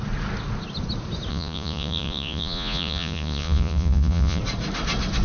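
A bird chirping a quick run of high notes for about two seconds over a low rumble. Near the end comes the scrape and clatter of a perforated metal pizza peel sliding under the pizza on the oven stone.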